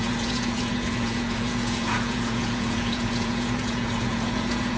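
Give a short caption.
Kitchen tap running as hands are washed under it, over a steady low hum.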